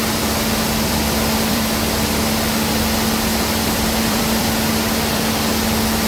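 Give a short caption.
Cessna 150's four-cylinder piston engine and propeller running steadily in level flight, heard from inside the cabin with a constant rush of air noise.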